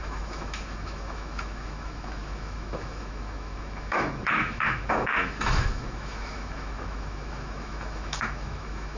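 A carom billiards shot in Italian five-pins billiards: about three and a half seconds in, the cue tip strikes the ball, and a quick run of sharp ball-on-ball clicks and knocks follows over about two seconds as the balls collide and come off the cushions. A single further click near the end.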